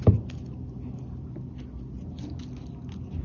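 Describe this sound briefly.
Hands working a small cable splice with side cutters and tape: scattered sharp clicks, snips and rustles come in short clusters with pauses between them. A steady low hum runs underneath.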